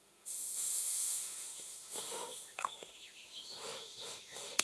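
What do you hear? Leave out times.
Aerosol mosquito repellent spray hissing in two long sprays.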